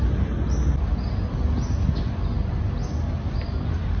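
Short high-pitched chirps from a small animal, repeating about every two-thirds of a second over a low steady outdoor rumble.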